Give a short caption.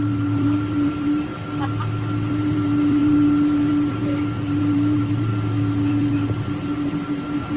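Steady cabin drone inside a Boeing 777-200 on the ground with its engines at idle: a constant low hum with a steady tone and a fainter higher whine over it.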